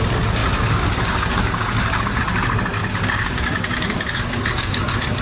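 Engines of a classic Chevrolet pickup and a Model A-style hot rod idling as they roll slowly past at low speed, a steady low engine note.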